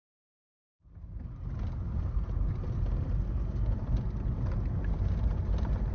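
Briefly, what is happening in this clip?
A car driving along a rough country road.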